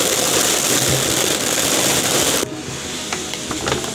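Plastic air-pillow packing crinkling loudly as hands rummage through it in a cardboard box. It cuts off abruptly about two-thirds of the way in, and softer rustles and taps follow.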